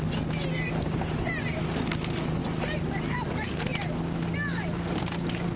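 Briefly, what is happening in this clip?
A launch's outboard motor running at a steady cruising speed, with wind on the microphone and the splash of rowing oars at the catch.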